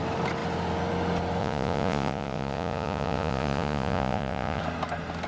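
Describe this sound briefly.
Kubota V2203 four-cylinder diesel engine of a 2002 Bobcat 331D compact excavator running steadily.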